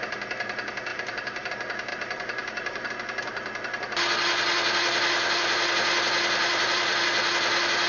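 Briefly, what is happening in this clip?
Small metal lathe running and turning down a shaft.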